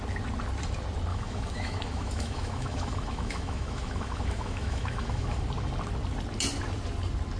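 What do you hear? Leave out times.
Fish curry with hog plums bubbling at a steady boil in a kadai, with a low rumble underneath.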